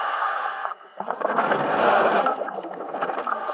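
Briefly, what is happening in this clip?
A diver breathing through a scuba regulator underwater.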